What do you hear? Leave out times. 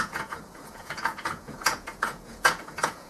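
Irregular clicks and clacks of a screwdriver working the screws of a laser printer fuser assembly and of its plastic casing being handled.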